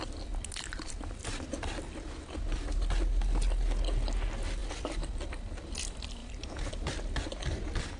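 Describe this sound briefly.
Close-miked eating: biting and chewing crunchy fried pakoda and fried rice eaten by hand, with many short crunches and clicks scattered throughout.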